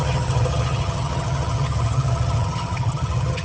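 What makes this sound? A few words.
scooter engine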